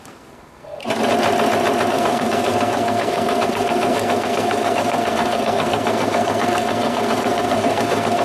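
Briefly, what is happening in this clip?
Singer electric sewing machine running, topstitching through quilted fabric: fast needle strokes over a steady motor hum.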